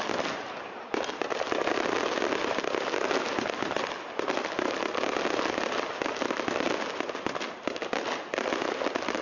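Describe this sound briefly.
Fireworks display: a dense, continuous barrage of rapid crackling bangs.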